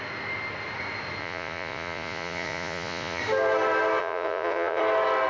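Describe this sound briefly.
Norfolk Southern GE C40-9W diesel locomotive horn sounding for a grade crossing.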